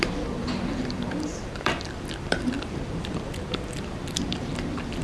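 A small terrier biting and chewing at a thin chew stick held in a hand, giving scattered sharp crunching clicks. The two loudest come about two seconds in and half a second later.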